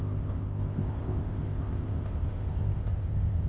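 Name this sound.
bike ride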